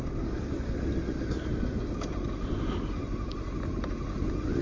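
Honda Fireblade 900 motorcycle riding at steady speed: wind rushing on the microphone over the inline-four engine's drone, the engine note coming through more clearly near the end.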